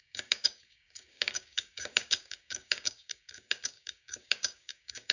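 Rebuilt hydraulic bottle jack being pumped by hand as its ram rises. The pump lever and plunger clack in a steady run of sharp clicks, about two or three a second.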